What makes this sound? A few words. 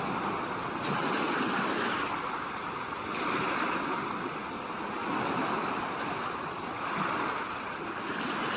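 ocean waves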